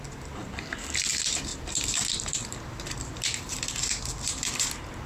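Maine coon cat licking and chewing at a meaty treat stick held out in its wrapper: a run of small, irregular wet clicks and smacks from its mouth, starting about half a second in.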